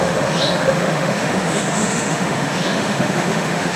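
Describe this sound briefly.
Small songbirds calling.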